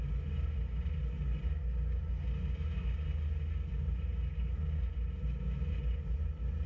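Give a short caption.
A boat's engine running steadily under way: a constant low rumble with engine tones that hold the same pitch throughout, with no change in speed.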